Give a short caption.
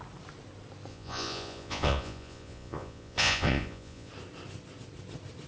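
A few separate knocks and clatters of make-up being handled on a counter as a plastic jar of loose powder is picked up and things are moved about.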